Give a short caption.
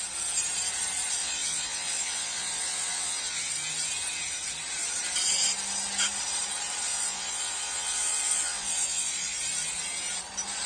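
Handheld rotary grinder with an abrasive stone bit grinding the aluminium of a motorcycle crankcase to port it, the motor's pitch wavering as the bit bears on the metal.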